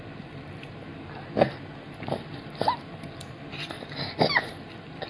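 A toddler eating: a few short, sharp mouth sounds spaced about a second apart, two of them brief rising squeaks.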